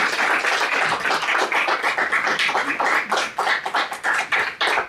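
A small audience applauding, many hands clapping together, the clapping thinning out near the end.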